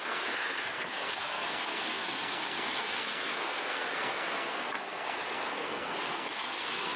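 Rough sea surf: waves breaking and slapping in the shallows with a steady rushing wash.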